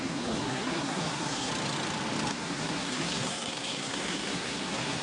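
Go-kart engines running on the track, several small engines at once making a steady, unbroken drone.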